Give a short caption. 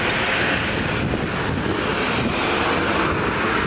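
Road traffic on a town high street: cars driving past one after another, their tyre and engine noise swelling and fading.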